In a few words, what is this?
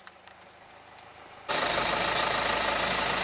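toy crushing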